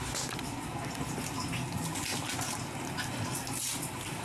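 Seasoning being shaken out over raw ground beef in a bowl: a few sharp clicks from the container, then a short rustling shake near the end.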